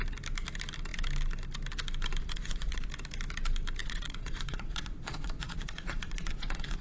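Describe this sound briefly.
Fast, continuous typing on a KBD8X MKII custom mechanical keyboard in a polycarbonate top and bottom case, with a brass full plate, stock Gateron Yellow linear switches and GMK 9009 ABS keycaps; the polycarbonate case gives the keystrokes a hollow sound.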